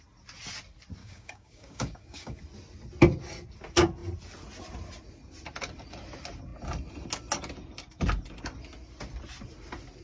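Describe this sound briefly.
A camper van's side door and its latch being handled: scattered clicks, knocks and rattles.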